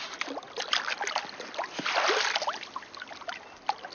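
Lake water splashing and dripping around people in the water, with many small sharp splashes and a longer rush of water about two seconds in, as a soaked swimsuit top is pulled up out of the lake.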